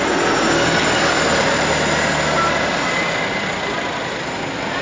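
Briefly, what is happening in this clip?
Diesel buses running through a busy town street amid traffic noise.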